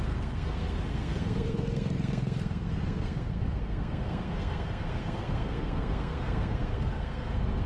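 Motorcycle engine running steadily while riding on a dirt track, mixed with wind rumble on the microphone. The engine note is briefly louder about one and a half seconds in.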